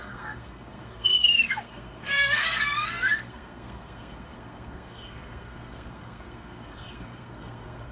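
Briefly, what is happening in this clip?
Several short falling calls from an animal.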